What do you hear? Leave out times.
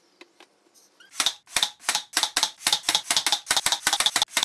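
Cordless brad nailer firing brads into a plywood cabinet top.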